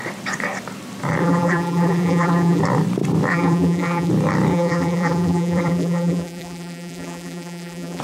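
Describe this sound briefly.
Savannah cat growling over a piece of raw pork. Three long, low growls.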